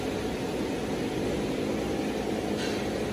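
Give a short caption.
QD-600SA copper wire granulator running steadily: a constant loud machine din with a steady hum in it, unchanging throughout.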